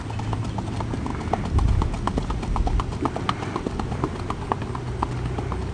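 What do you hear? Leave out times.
Hoofbeats of a spotted gaited pony racking on a dirt track: a quick, even clip-clop.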